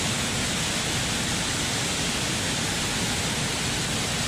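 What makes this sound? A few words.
waterfall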